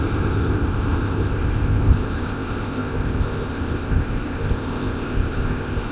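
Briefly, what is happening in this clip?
Wind rumbling unevenly on the microphone, over a steady background hiss of open-air ambience.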